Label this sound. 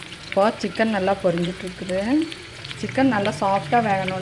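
frying food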